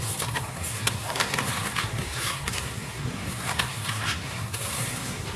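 Bible pages being turned and leafed through, heard as irregular short paper rustles and flicks over a steady low room hum.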